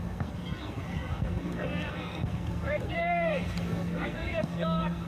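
Players and spectators shouting and calling across a soccer field, with no clear words; the loudest is a long call just past halfway. A steady low hum runs underneath, and a single sharp knock sounds a little before the middle.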